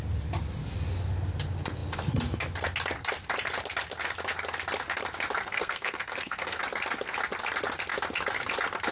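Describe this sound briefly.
Audience applauding.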